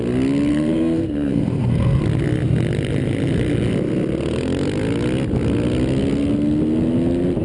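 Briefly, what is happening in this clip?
On-board sound of a Yamaha YZF 450's single-cylinder four-stroke engine under hard riding, revving up in repeated rising sweeps that drop back at each gear change or as the throttle closes for a corner.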